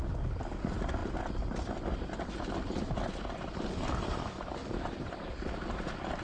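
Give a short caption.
Electric mountain bike descending a dirt forest trail at speed: a heavy wind rumble on the handlebar camera's microphone, with tyre noise and frequent sharp rattles and clicks from the bike over the rough ground.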